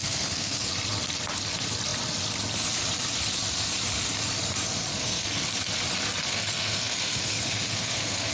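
Sliced meat stir-frying in a wok over a gas flame: a steady sizzle with small clicks and scrapes of the spatula against the pan, as sliced green peppers are tipped in and tossed.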